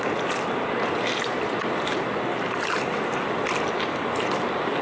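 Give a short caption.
Small waves lapping and sloshing against concrete quay steps, a steady wash of water with many scattered sharp clicks and pops.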